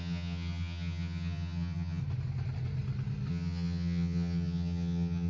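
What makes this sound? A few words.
monster truck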